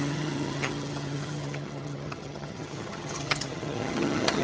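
Scissors cutting through a plastic mailer bag, with plastic wrapping crinkling and rustling as it is pulled open: irregular small snips and crackles, busier near the end, over a steady low hum.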